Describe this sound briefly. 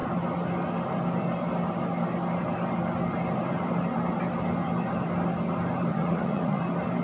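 A steady low hum with a constant noise underneath, unchanging throughout.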